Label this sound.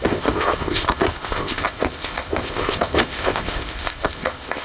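hand tool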